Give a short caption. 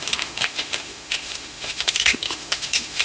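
Small plastic clicks and rubbing from a Transformers Kingdom Rhinox action figure as its joints and panels are bent and pulled during transformation.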